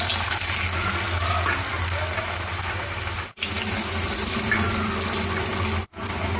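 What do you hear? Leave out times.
Bottle-gourd pakoras in gram-flour batter deep-frying in hot oil in a kadhai: a steady hissing sizzle that swells louder several times. It breaks off for an instant at a few points.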